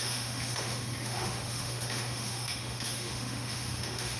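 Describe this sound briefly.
Two metal spatulas clacking and scraping on a teppanyaki steel griddle at an irregular pace as fried rice is chopped and turned, the rice sizzling. A steady low hum runs underneath.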